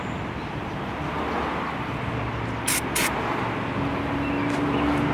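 Steady road-traffic noise that grows slightly louder. A low steady hum comes in over the second half, and there are two sharp clicks about two and a half seconds in.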